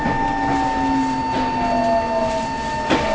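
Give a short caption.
Tokyo Metro 03 series armature-chopper commuter train heard from inside the car while running. Its motor whine falls slowly in pitch as the train slows, with a steady high whine over it and a few knocks from the wheels on the track.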